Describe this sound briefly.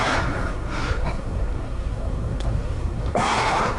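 A man's forceful breaths while straining to hold flexing poses: three sharp, noisy exhalations.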